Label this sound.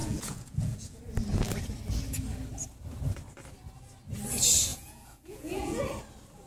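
murmur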